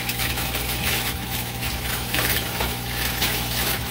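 White wrapping paper rustling and crinkling as a small Beyblade part is unwrapped by hand, with faint small clicks of handling.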